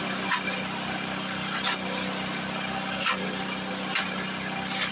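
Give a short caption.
LandWorks drum wood chipper's small engine running steadily on wood gas.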